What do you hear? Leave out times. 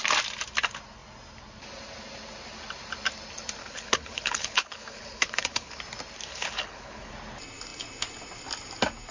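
Brittle objects cracking and crunching under a car's tyres: many sharp cracks and crackles, some in dense clusters, over a low steady rumble.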